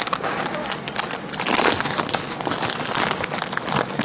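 Crinkling and crackling of a shiny plastic snack packet handled and torn open by hand, in irregular bursts, the loudest about two seconds in and another a little after three seconds.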